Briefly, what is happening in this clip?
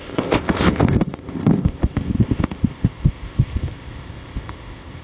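Handling noise from a camera held under water.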